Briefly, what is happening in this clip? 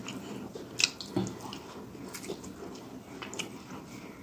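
Close-miked eating by hand: soft, wet clicks and smacks as sticky fufu and egusi soup are pulled apart with the fingers and chewed.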